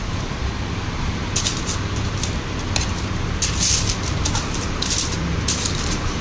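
Aluminium foil crinkling and rustling in short bursts as a tool scrapes melted candy across it, over a steady low rumble.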